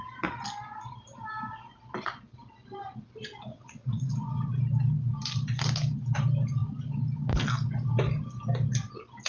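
Close-up eating sounds: chewing and wet mouth clicks as a person eats chicken adobo. A low hum runs underneath through the middle, and a single sharp knock about seven and a half seconds in is the loudest sound.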